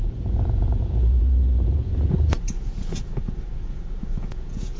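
Low rumble of a car driving, heard from inside the cabin, that drops in level after a sharp click about two and a half seconds in.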